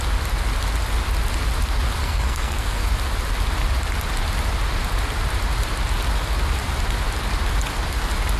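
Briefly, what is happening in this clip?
Steady heavy rain falling on forest leaves, an even hiss with a low rumble underneath and scattered small drop ticks.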